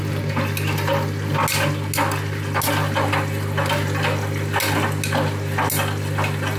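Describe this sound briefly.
Front-loading washing machine tumbling a load of backpacks in water on the main wash: a steady motor hum, water sloshing, and the backpacks' hard parts clicking and clattering against the drum.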